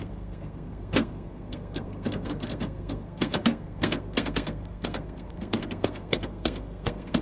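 Keys of a Consul portable typewriter being struck at an uneven pace: a few single clacks, one of them loudest about a second in, then quicker runs of keystrokes from about two seconds in.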